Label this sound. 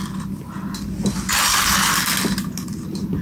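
toy helicopter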